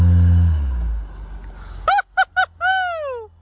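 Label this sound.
truck engine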